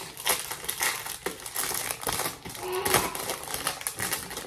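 Plastic packaging crinkling and crackling in irregular bursts as a pack of labels is opened by hand.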